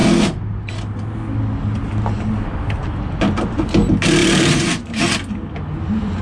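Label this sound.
drill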